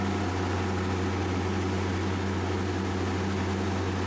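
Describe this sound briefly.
Matisa R 21 ballast regulator's diesel engine running with a steady low hum as the machine creeps along the track working the ballast.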